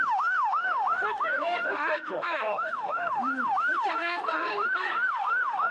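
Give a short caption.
Police siren in fast yelp mode.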